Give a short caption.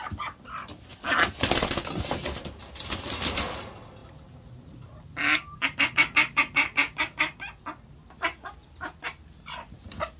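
A hen clucking and squabbling with a duck on its nest: a few short calls.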